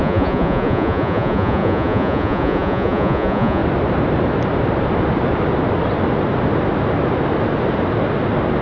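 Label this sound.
ambient noise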